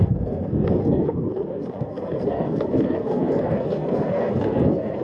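Longboard wheels rolling over rough, cracked asphalt: a steady rolling rumble.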